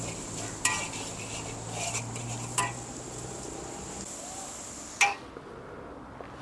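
Mee goreng being stir-fried in a wok: a metal spatula clanks and scrapes against the wok over a steady sizzle, with sharp clangs about half a second in, two and a half seconds in and five seconds in, after which the sizzle drops away.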